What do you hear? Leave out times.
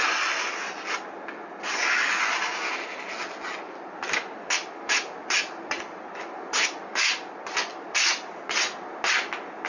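A freshly sharpened D2-steel folding knife slicing through a sheet of paper in a paper-cutting test of the new edge. A few longer slicing strokes come first.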